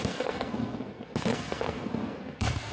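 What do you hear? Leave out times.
Daytime aerial fireworks exploding: loud shell bursts bang one after another.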